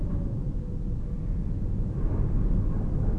St. Thomas Oldridge Chapel, Oldridge Rd, United Kingdom - wind at the altar
St. Thomas Oldridge Chapel near Whitestone recorded to Olympus LS 14 via a pair of Brady omni (Primo) mics spaced on a coathanger on the altar facing into the main nave. Typical spring day, sunshine, rain, breezy. Recorded at about 2.15 pm
3 April 2018